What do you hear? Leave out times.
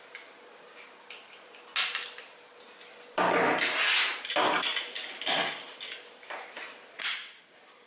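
Workbench handling noise: a few small clicks.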